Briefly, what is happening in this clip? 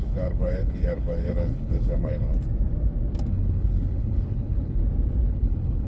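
Steady low rumble of a car driving along a paved road, heard from inside the cabin: engine and tyre noise.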